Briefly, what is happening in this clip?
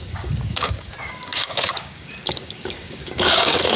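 Water sloshing and dripping in a plastic tub as a slatted fish scoop is dipped in and lifted out, with small knocks and clicks throughout.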